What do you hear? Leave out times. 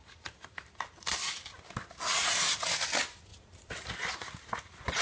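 A paperboard Priority Mail flat rate envelope being handled and torn open: several ripping tears.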